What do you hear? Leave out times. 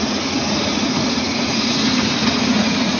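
HO scale model train running on the layout: a steady hum from the locomotive's motor and its wheels rolling on the track.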